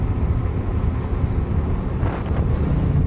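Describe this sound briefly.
Wind buffeting the microphone over a running vehicle engine.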